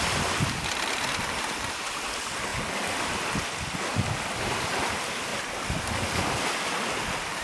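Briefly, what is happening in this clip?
Steady rush of running creek water with wind noise on the microphone.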